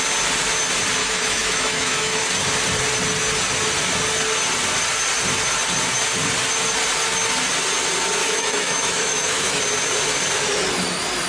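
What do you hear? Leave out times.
A fan-driven electric motor, vacuum-cleaner-like, running steadily with a rush of air and a high whine.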